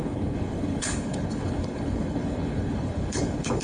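A wire whisk clinking against a ceramic bowl: one sharp clink about a second in and a quick run of clinks near the end, over a steady low room hum.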